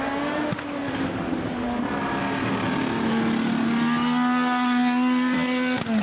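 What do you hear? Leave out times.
Renault RS10's 1.5-litre Gordini-Renault twin-turbo V6 racing engine accelerating hard, its pitch climbing through each gear and dropping sharply at every upshift, repeated over several runs.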